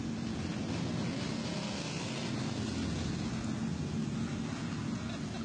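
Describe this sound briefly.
Many motorcycle engines passing in a group ride, their revs rising and falling over a continuous loud running of engines.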